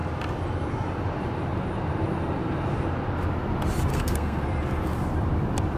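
Steady low rumble of road and engine noise heard inside a moving car's cabin, with a few faint clicks in the second half.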